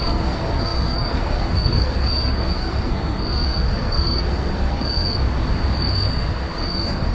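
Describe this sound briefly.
Insects chirring in a high, pulsing trill over a low, steady rumble.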